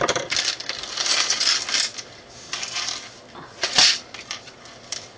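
Small plastic minifigure parts clattering as they are tipped out of a plastic bag onto a wooden table, with the bag crinkling. There are many quick clicks and rustles, then one loud clack about three and a half seconds in.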